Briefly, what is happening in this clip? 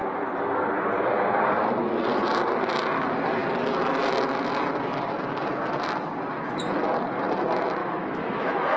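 Eurofighter Typhoon's twin Eurojet EJ200 turbofans climbing away after take-off.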